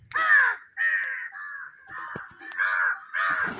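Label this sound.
crow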